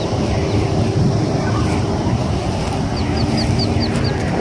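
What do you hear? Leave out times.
Ducklings peeping in short, high calls.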